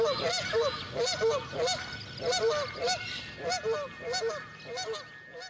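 Geese honking over and over, several calls a second, fading away near the end.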